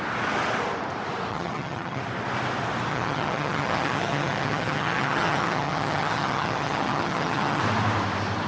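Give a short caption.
Road traffic.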